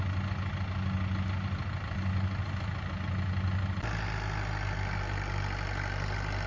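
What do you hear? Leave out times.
Changfa CFD504 tractor's diesel engine running under load while the tractor, bogged in mud with a loaded trailer, works to drive out.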